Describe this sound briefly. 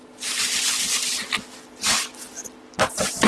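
Hands handling things on a tabletop.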